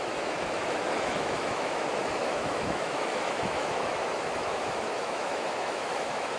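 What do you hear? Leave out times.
Ocean surf breaking and washing in as foam over a rocky shore.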